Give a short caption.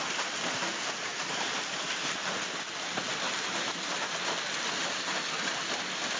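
Hail storm: hailstones and rain pelting the lawn, pavement and parked cars in a dense, steady clatter.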